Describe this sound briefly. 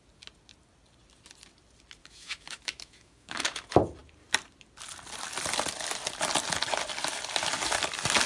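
Clear plastic zip-lock bag crinkling as the silver kilo bar inside it is handled and picked up.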